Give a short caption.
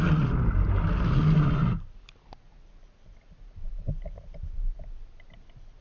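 Home-built ROV's thruster motors heard underwater.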